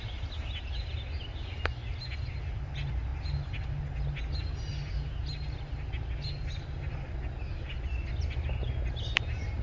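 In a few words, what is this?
bird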